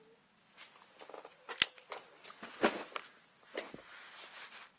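Handling noises from a Zoraki R1 4 mm Flobert revolver between shots: scattered clicks and rustles, with one sharp click about two seconds in.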